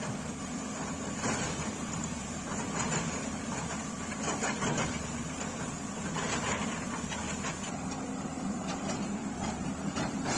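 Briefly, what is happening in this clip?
A Tata Hitachi EX210LC tracked excavator's diesel engine runs steadily under load as the machine digs through landslide rubble.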